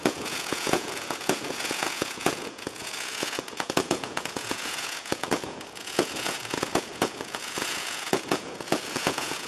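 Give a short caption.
A barrage of small aerial fireworks.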